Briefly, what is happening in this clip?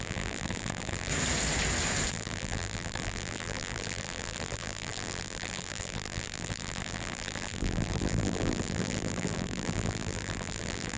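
Heavy thunderstorm downpour: rain pouring down in a steady hiss.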